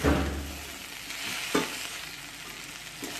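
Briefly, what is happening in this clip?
Fried cauliflower florets tossed with onions and capsicum in a hot metal pan: a steel spatula scrapes and clicks against the pan over a steady sizzle.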